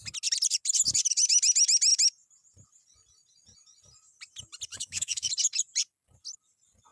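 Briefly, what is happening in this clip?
Male olive-backed sunbird singing.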